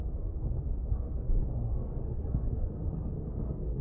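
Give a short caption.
Two-stroke motorcycle engine running while riding, with wind on the microphone.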